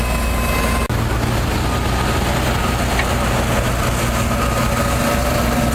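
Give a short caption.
Large farm tractors' diesel engines running steadily while pulling tillage and seed-drill implements across a field: a heavy low rumble with a steady high whine on top.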